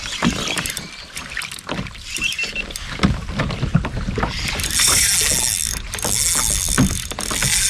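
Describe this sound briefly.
Water slapping and lapping against a plastic fishing kayak's hull, with scattered knocks and wind rumbling on the microphone, while a hooked jack is fought on a spinning rod.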